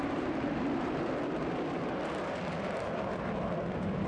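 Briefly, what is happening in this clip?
F-15 fighter jet's twin engines running loud and steady as it flies past, a deep rumble whose pitch slowly falls.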